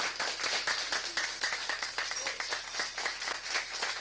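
Audience applauding, many hands clapping together, over a steady low hum.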